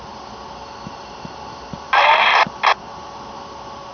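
Railroad radio on a scanner: about two seconds in, a half-second burst of thin, clipped radio voice, followed by a short squelch burst.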